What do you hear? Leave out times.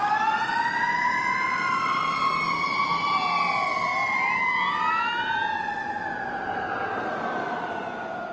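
Pierce fire truck responding under emergency warnings: a long horn blast.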